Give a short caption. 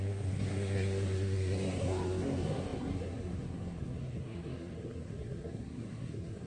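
A motor engine running with a low steady hum.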